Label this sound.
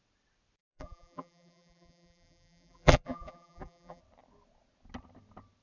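shotgun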